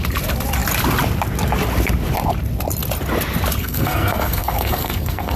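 Footsteps and a dog's paws on a wet, muddy trail, with small splashes as the dog walks through a shallow trickle of water. Scattered clicks throughout, and two sharper clicks about two and four seconds in.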